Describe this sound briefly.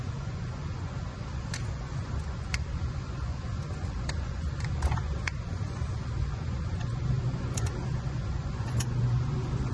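Light clicks and rattles of e-bike wiring and bullet connectors being handled and fitted, a few scattered sharp ticks over a steady low background rumble.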